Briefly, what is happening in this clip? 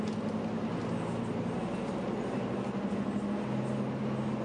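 Scania K310UB city bus heard from inside the passenger cabin: the rear-mounted five-cylinder diesel engine and drivetrain drone as the bus drives.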